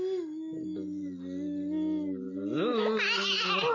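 A long, held, droning vocal noise imitating a bug coming in, rising in pitch near the end. It is followed by a young boy's high-pitched laughter as he is tickled.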